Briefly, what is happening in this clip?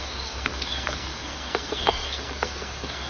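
Small birds calling and chirping over and over in short high notes, with a steady high hiss and a low rumble underneath.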